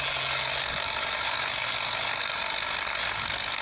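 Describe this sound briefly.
Lego Technic 4x4 model's electric motor and plastic gear train whirring steadily, with scattered clicks, as it drives over stony ground.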